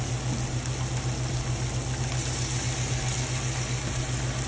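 Steady low hum of a small motor running, with an even hiss of frying food over it.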